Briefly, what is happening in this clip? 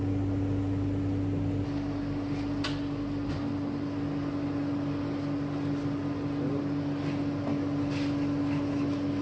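A stainless-steel leaf-drying oven cabinet running: a steady machine whir and hum.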